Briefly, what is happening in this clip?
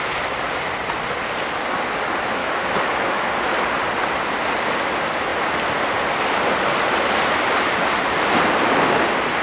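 Steady rush of sea water and waves washing.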